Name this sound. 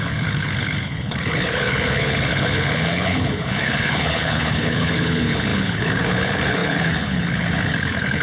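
rock buggy engine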